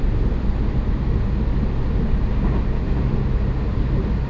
In a railway carriage, from Huatan Station to Dacun Station
Changhua County, Taiwan, 12 May 2016, 14:05